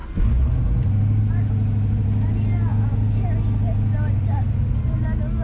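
The twin-turbo LS V8 in a Winnebago motorhome starts about half a second in and settles into a steady, loud idle, heard from inside the cabin.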